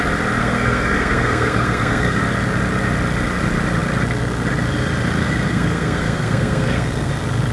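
Yamaha RX100's two-stroke single-cylinder engine running faintly at low speed on a dirt trail, with a hiss that fades about four seconds in.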